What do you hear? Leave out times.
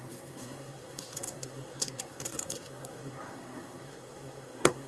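Small metal clicks and scrapes from a padlock's cylinder and brass plug being taken apart by hand with a pick-like tool.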